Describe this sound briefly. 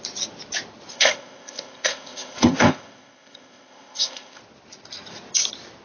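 Irregular short clicks, crackles and rustles of hands handling cardstock and a small craft magnet, peeling its adhesive backing and pressing it down.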